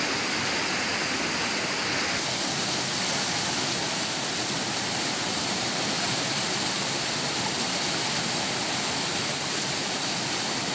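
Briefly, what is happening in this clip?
Waterfall rushing steadily as it pours over rocks into a pool, a dense, even roar of falling water heard up close.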